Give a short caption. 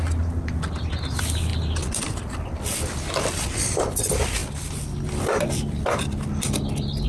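Scattered light clicks and clinks of oil-soaked clutch plates being slid one by one onto a Hinson clutch basket and hub.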